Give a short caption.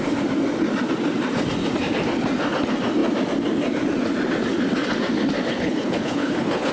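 Steam-hauled passenger train running, heard from an open carriage window: a steady rumble and clatter of the coaches' wheels on the track, with the exhaust of the three locomotives heading the train mixed in.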